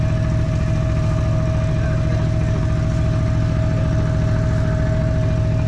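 A boat's engine running steadily as a low drone, with a steady high whine above it that stops near the end.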